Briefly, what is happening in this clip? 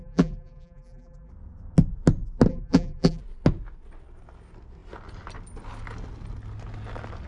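Hammer driving nails into vinyl board-and-batten siding.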